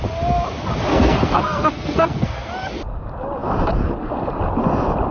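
Shorebreak waves crashing onto the beach, with people's voices heard over the surf. A little under three seconds in it cuts to water sloshing right around a camera held in the surf, with wind buffeting the microphone.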